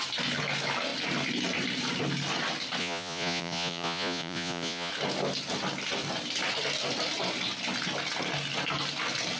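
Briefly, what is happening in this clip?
Water running from a shower hose into a plastic washtub full of soapy laundry, with splashing and sloshing as bare feet tread the clothes.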